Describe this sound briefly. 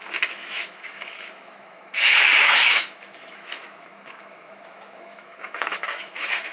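Freshly sharpened kitchen knife slicing through glossy magazine paper to test the edge.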